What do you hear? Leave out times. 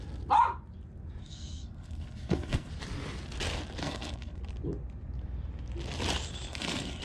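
Plastic shirt packaging and a plastic trash bag rustling and crinkling as clothes are handled, with scattered clicks.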